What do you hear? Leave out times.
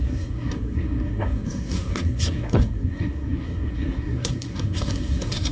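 Hands opening a cardboard diecast-car box: light paper rustling and small scattered clicks.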